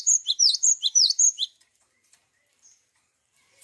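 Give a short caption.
Cinereous tit (gelatik batu) singing.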